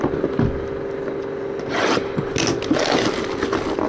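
A cardboard trading-card box and cards being handled: light sliding and rustling with scattered small taps, a denser patch of rustling about two and a half seconds in, and a sharp tap near the end, over a faint steady hum.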